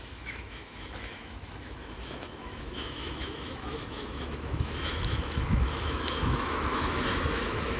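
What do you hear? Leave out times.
Street traffic: a passing vehicle.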